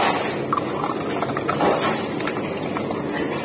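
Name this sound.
cocktail shaker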